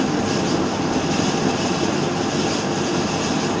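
A steady, even rushing noise with no distinct events, holding the same level throughout.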